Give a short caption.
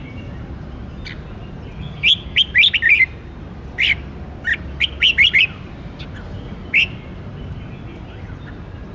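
Red-whiskered bulbul singing.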